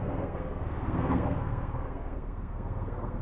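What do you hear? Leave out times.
Steady propeller hum of a small multirotor drone in flight.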